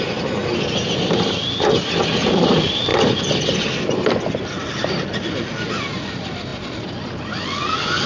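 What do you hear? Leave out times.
Radio-controlled monster trucks racing on dirt: the electric motors and gears whine high.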